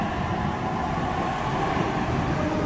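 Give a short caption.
OSCAR (H set) double-deck electric train accelerating close past on the platform, with rolling rumble and the traction motors' whine rising in pitch.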